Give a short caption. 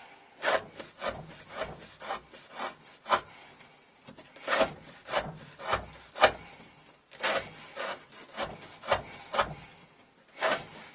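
Chris Reeve Sebenza 21 knife blade (S35VN steel) shaving curls off a wooden stick, one short scraping cut after another.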